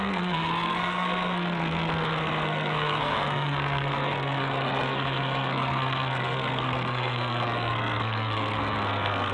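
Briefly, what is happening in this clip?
Motorcycle engine running at speed through mountain bends, its note rising and falling with the throttle.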